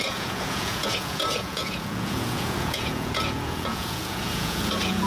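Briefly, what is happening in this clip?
Food stir-frying in a hot pan: a steady sizzle broken by frequent sharp clicks and scrapes of a metal spatula against the pan.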